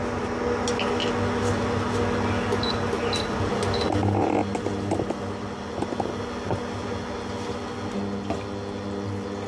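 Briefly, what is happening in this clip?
Induction cooktop humming as it heats ghee in a steel kadhai.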